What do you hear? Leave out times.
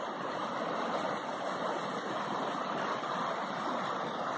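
Mountain stream rushing over a rocky cascade: a steady, even rush of white water.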